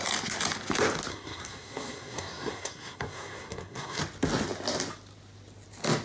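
Cardboard mailing box being pried open by hand, with irregular rustling and crackling of the cardboard and its cut packing tape. There is a sharp crack about half a second in, and a short pause near the end before a couple of light knocks.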